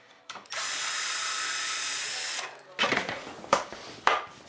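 Cordless impact driver running steadily for about two seconds as it drives a screw into a metal furniture frame, then stopping. After it, a few sharp knocks from wooden chair parts being fitted together.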